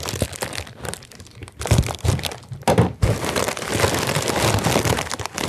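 Clear plastic wrapping crinkling as a package of snacks is unwrapped by hand, then a bag of chips crinkling as it is lifted out near the end. The crinkling is sparse at first and nearly continuous from about one and a half seconds in.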